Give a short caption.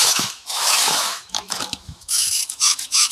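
Cardboard box being unboxed.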